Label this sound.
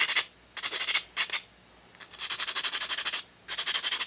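sandpaper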